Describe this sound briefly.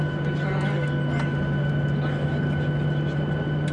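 Inside a parked airliner's cabin after landing: a steady drone and hum from the aircraft, with a few high steady tones, murmuring passengers and a few clicks.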